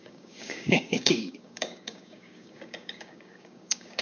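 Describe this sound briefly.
Small metal clicks and clinks as a just-picked padlock is handled and taken out of a bench vise.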